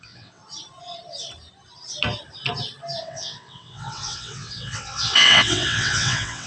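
Small birds chirping in short, high, evenly spaced calls, with two sharp clicks a little over one and a half seconds in and a louder knock about five seconds in as a trolley caster wheel is handled.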